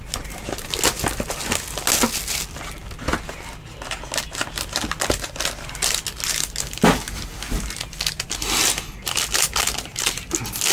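Plastic wrap and the foil wrapper of a trading-card pack crinkling and tearing as a box is unwrapped and the pack pulled open, in a string of sharp crackles that grows busier near the end.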